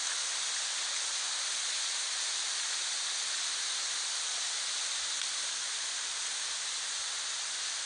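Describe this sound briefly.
Mountain stream running over rocks: a steady rushing hiss, with a few faint clicks.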